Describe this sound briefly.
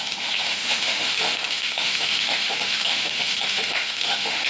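Sliced ginger, garlic and green chillies sizzling in hot coconut oil in a pot, a steady crackling hiss with scattered small pops. A spatula stirs them around, sautéing them until they wilt.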